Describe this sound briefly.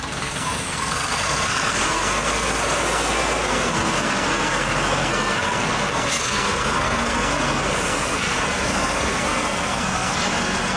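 SZM 932B wheel loader's diesel engine running under load, its pitch rising and falling with the revs, with a few sharp clicks.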